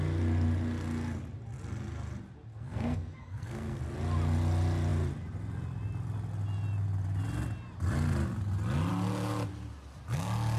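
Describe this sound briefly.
Higher Education school-bus monster truck's engine revving hard, its pitch rising and falling as the throttle is worked.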